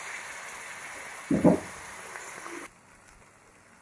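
Onion-tomato masala frying in a pan with a steady sizzle, a short knock about one and a half seconds in, then the sound drops away almost to nothing about three seconds in.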